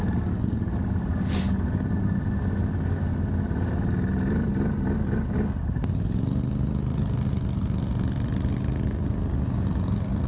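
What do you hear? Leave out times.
CF Moto CFORCE 1000 ATV engine running while riding, its pitch rising and falling with the throttle.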